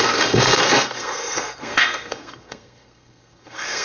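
Packing paper rustling and crinkling as a hand digs through a cardboard box of transmission parts, dying away after about a second and a half. Then one sharp clink about two seconds in, as parts knock together.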